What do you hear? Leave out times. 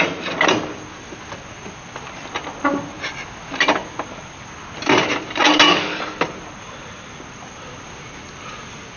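Manual tire changer worked by hand on a stubborn tire and steel wheel: scattered metal clanks and knocks of the steel bar, spindle and wheel.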